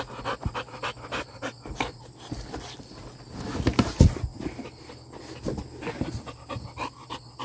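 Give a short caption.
A dog panting in quick, short breaths.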